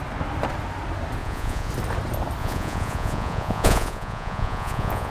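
A pickup truck door slammed shut once, a sharp bang about three and a half seconds in, over a steady low rumble.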